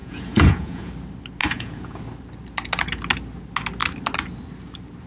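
Computer keyboard being typed on, keystrokes coming in short bursts of a few clicks with pauses between, as a line of code is entered. About half a second in there is a single louder knock.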